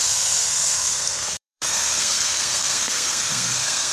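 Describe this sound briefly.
Snails in their shells clattering against a metal wok as they are stirred with a ladle and spatula over a wood fire, many sharp clicks over a sizzling hiss.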